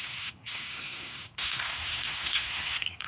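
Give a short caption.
220-grit sandpaper rubbed by hand over an alloy wheel in rapid back-and-forth strokes.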